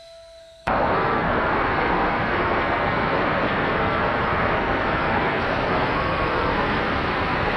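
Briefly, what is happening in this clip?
Electric motor of a homemade foam RC jet model spooling up.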